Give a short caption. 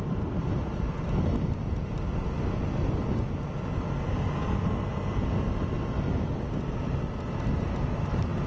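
Motorcycle engine running while riding along, with heavy wind noise buffeting the microphone.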